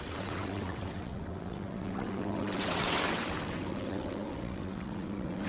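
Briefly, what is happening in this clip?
Small waves washing onto a sandy beach.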